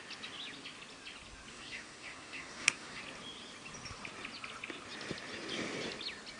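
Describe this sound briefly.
Songbirds singing around a reedy pond: many overlapping short chirps and trills, fairly faint.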